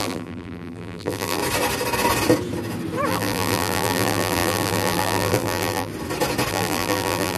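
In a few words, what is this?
scraper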